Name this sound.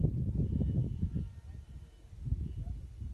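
wind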